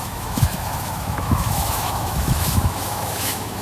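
A sheep's hooves knocking and scuffing on the pen floor as it is let go and moves off: a few irregular soft thumps over a low steady hum.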